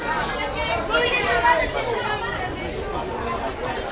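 Indistinct chatter of several voices talking and calling at once, overlapping, with no single clear speaker.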